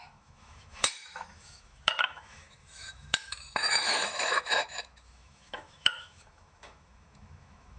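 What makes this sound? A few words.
hammer and punch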